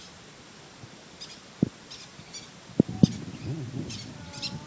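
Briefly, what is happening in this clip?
Four-week-old green-cheeked conure chick making short, faint high chirps while being hand-fed, mixed with scattered clicks and a few louder knocks from handling on the towel.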